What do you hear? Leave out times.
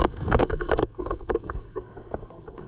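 Close, irregular knocking, clicking and rustling from a walking person's gear and footsteps, heard by a camera worn on the body, with wind buffeting the microphone.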